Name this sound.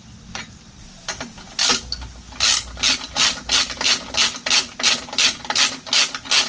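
ratchet wrench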